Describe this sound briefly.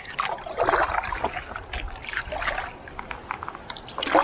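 Water lapping and splashing against a stand-up paddle board.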